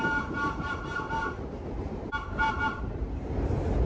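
Subway train horn sounding a rapid series of short toots on a high three-note chord, about five in a row and then two more a second later, over the rumble of the train running on the elevated track.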